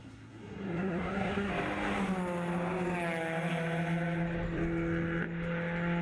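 Sports car engine running, coming in loud about half a second in; its note dips in pitch and then holds steady.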